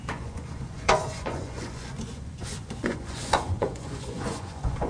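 A dryer's ribbed drive belt and spring-loaded idler pulley being handled with work gloves as the belt is worked off the pulleys: rubbing with a few light clicks and knocks, the sharpest about a second in.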